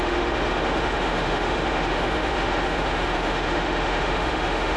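Heavy diesel engine of an Oshkosh HET 8x8 wrecker running steadily, with a constant low hum and no change in pitch.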